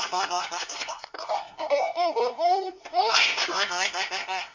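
A baby laughing hysterically, in quick pulsing runs of laughter and longer high squeals, broken by short pauses.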